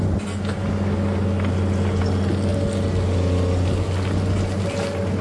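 Engine of the machine levelling the stone, running steadily with a constant low hum, with a few sharp clicks over it.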